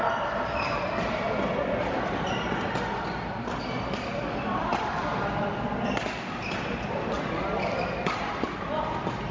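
Badminton doubles rally: sharp cracks of rackets hitting the shuttlecock about once a second, with short high squeaks of court shoes on the mat. Voices murmur in the background throughout.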